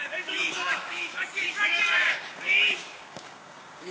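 Shouted calls of players and onlookers across an open football pitch, unclear and coming in short bursts through the first three seconds, then a single sharp knock near the end.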